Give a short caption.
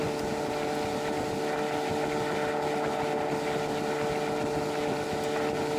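A steady mechanical hum at a few fixed pitches, with a few faint light clicks.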